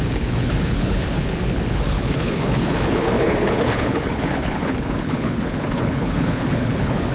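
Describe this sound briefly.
Automatic car wash spraying water and brushing over a car, heard from inside the cabin: a steady rush of water against the glass and body.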